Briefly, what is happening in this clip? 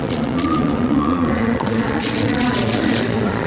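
Indistinct chatter of people talking in the room.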